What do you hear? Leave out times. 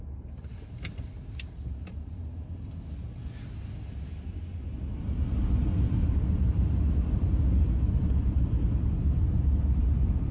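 Car driving on a city road.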